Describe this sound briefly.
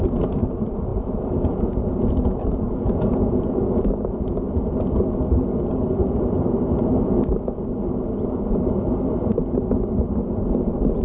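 Steady wind rush and buffeting on a handlebar-mounted camera's microphone while a road bike rolls along a paved path, mixed with the low rumble of its tyres on the asphalt.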